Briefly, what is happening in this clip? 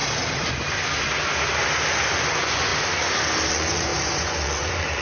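Steady road traffic from cars on a city avenue.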